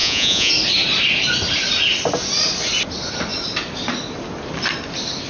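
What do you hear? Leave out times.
Barn swallows twittering.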